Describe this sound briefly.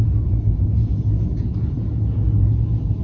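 Steady low rumble inside a Xizi Otis Gen2 traction elevator car as it travels upward through the shaft.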